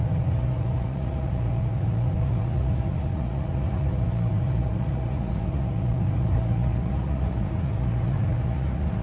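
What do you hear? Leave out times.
Scania K270UB bus's diesel engine and road noise heard from inside the saloon while cruising at speed: a steady low drone with a fainter constant whine above it and an even rush of tyre and road noise.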